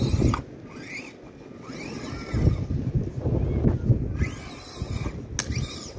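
Axial SCX24 1/24-scale RC crawler with its Injora 050 motor and metal transmission gears whining, rising and falling as it is driven over dirt. A couple of sharp knocks come about three and a half and five and a half seconds in.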